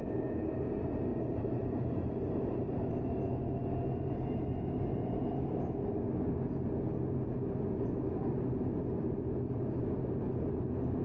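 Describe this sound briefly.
Seoul Metro 4000 series subway train running, heard from on board.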